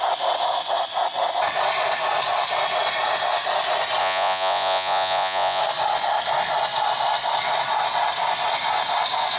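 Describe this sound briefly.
Sound decoder of a Broadway Limited Imports Great Northern S-2 4-8-4 model steam locomotive playing rapid, steady exhaust chuffs, synchronized with the driving wheels, through its small onboard speaker as the model runs.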